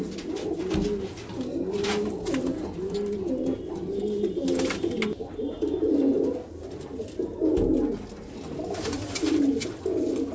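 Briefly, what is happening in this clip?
A loft full of Madrasi domestic pigeons cooing continuously, many birds overlapping in low rolling coos. A few brief knocks come through now and then.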